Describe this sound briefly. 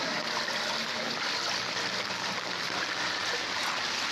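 Rain falling onto standing floodwater: a steady hiss thick with small drop splashes, with a faint low hum underneath.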